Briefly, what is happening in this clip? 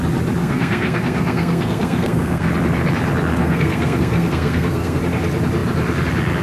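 LNER A4 Pacific steam locomotive Mallard working hard with its double Kylchap exhaust, a fast, steady chuffing that grows gradually louder as the train approaches.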